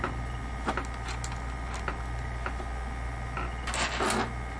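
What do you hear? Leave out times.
Irregular small clicks and taps of metal standoffs and tiny screws against a clear acrylic case panel as they are fitted by hand, over a steady low hum.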